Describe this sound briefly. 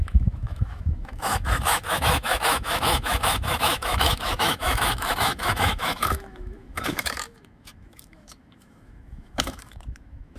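Small hand saw cutting through a wooden log in rapid back-and-forth strokes, in two long spells of sawing with a pause of scattered scrapes between.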